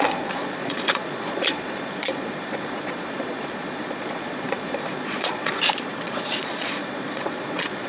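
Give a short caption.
Irregular small metallic clicks and clinks of a Penn 113H Senator reel's parts and hand tools being handled and set down on a wooden workbench during reassembly.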